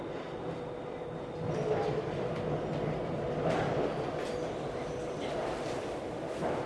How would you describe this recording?
MRT Hua Lamphong in Bangkok, Thailand, 24, Jan, 2010